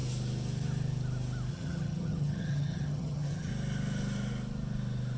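An engine idling steadily, a low even hum that holds the same pitch throughout and cuts off just after the end.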